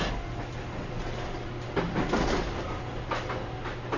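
JR Kyushu 813 series 200 subseries electric train running, heard from inside the car: a steady low rumble with the wheels clicking over rail joints several times. A faint motor tone fades out in the first half second.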